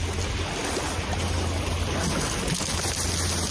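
Small sea waves washing over a shingle beach, a steady hiss of water running through pebbles, with a plastic bag crinkling briefly about two and a half seconds in.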